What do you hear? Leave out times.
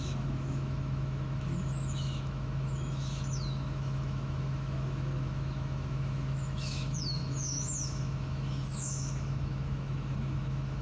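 A steady, unchanging low engine hum, with birds calling over it in several bouts of short, high, falling chirps.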